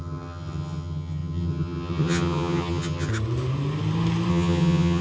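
An off-road vehicle's engine running, its revs dipping and then climbing about one and a half seconds in and holding steady at the higher pitch. A few short sharp clicks come through in the middle.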